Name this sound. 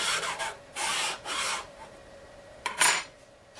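shop vacuum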